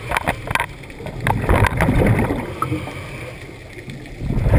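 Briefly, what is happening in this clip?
Scuba diver breathing through a regulator underwater.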